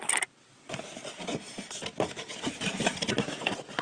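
Cardboard box being opened and handled by hand: rustling and scraping of the cardboard and the paper inside, with a sharp tap near the start and another about two seconds in. The sound drops out completely for about half a second shortly after the start.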